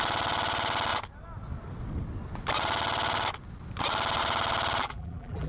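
Airsoft electric replica rifle firing three bursts on full auto, each a rapid rattling buzz of shots about a second long, the last two close together.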